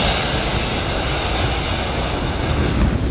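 A person breathing steadily through one nostril: a long airy hiss that lasts about three seconds, then fades. This is a paced breath-control exercise timed to a six count.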